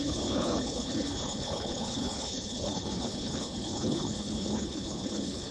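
Steady outdoor background noise: a high, even drone over a low rumble, with no distinct events.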